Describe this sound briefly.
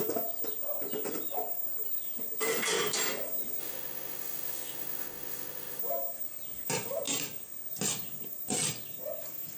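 Stainless steel pots, bowls and a metal skimmer being handled, giving scattered clinks, knocks and scrapes of metal on metal.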